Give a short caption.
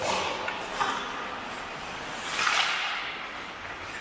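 Ice hockey skate blades scraping and carving on the rink ice in several short hissing strokes.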